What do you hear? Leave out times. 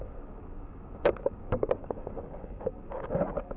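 Handling noise from a small handheld camera.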